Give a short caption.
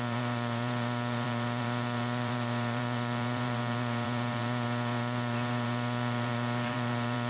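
Steady low electrical hum with a buzzy edge, unchanging throughout.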